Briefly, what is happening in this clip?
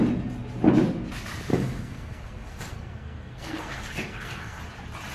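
Wet cloth being worked over a concrete floor with a plastic bucket of water.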